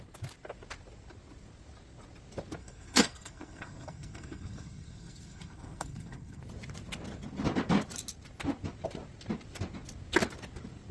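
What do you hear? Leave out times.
Scattered small clicks and knocks of handling noise.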